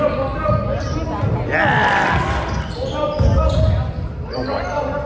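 A basketball being dribbled on a hardwood gym floor during play, with spectators' voices echoing around the gym and a loud shout about one and a half seconds in.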